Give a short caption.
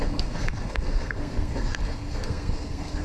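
Mountain bike ridden along a dirt singletrack: the rumble of tyres on the trail and wind buffeting the microphone, broken by frequent sharp clicks and knocks as the bike rattles over bumps.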